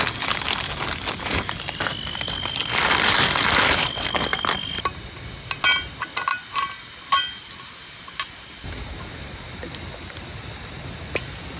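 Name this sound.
handling noise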